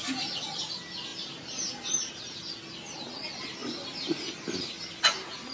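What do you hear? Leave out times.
Background birds chirping, many quick high chirps without pause, with a few sharp knocks along the way.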